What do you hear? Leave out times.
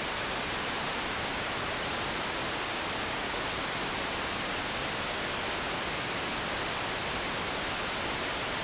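Loud, steady static hiss with no other sound in it: the empty audio channel of an analog 5.8 GHz FPV video feed.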